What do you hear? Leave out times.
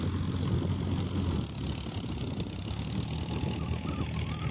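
Diesel tractor engine running steadily while it drives a rotavator tilling a wet field, a continuous low drone.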